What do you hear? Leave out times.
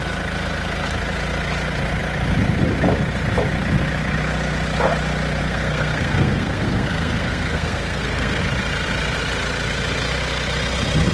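Hyster forklift engine running steadily.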